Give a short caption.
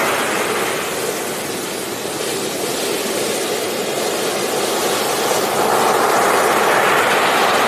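Ocean surf.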